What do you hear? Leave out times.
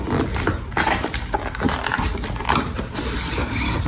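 Paper pages of a picture book being turned and handled.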